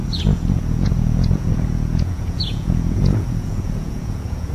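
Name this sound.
bird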